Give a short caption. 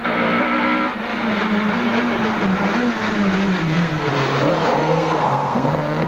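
Two-litre rally kit car's engine revving hard at full stage pace, its pitch climbing and dropping again and again through gear changes and lifts.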